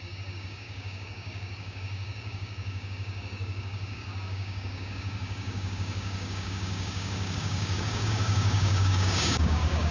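A passenger train approaching and drawing into the station with a low, pulsing engine rumble that grows steadily louder. A high steady whine joins about halfway through. A brief sharp sound comes near the end as the locomotive reaches the platform.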